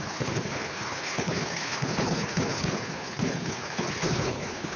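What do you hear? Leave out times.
Fireworks display in a dense, continuous barrage: aerial shells and crackers bursting one on top of another without a break, with loud crackling throughout.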